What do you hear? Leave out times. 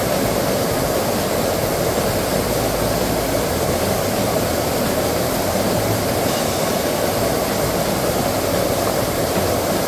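Mountain stream water rushing steadily over rocks, an even, unbroken rush close to the microphone.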